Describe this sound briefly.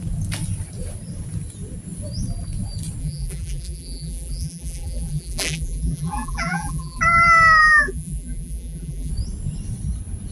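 Ginger tabby cat meowing several times.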